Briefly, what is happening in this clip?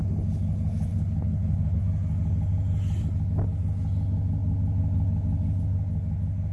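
Chevrolet Silverado's exhaust running at a steady idle through an 8-inch polished exhaust tip: an even, low rumble.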